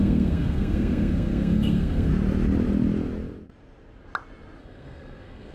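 Road traffic, a steady low rumble of passing cars and motorbikes. About three seconds in it cuts off to a much quieter indoor hum, with a single sharp click soon after.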